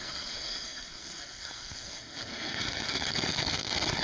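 TNT Mother Nature firework fountain burning, faint at first, then about two and a half seconds in it breaks into dense, rapid crackling that grows louder as it sprays sparks.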